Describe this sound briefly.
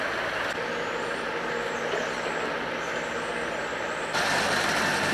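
Outdoor traffic noise with vehicle engines running, changing abruptly at several edits.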